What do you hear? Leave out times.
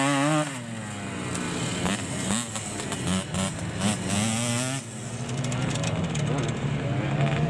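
Off-road motorcycle engines revving up and down as riders work along a dirt course.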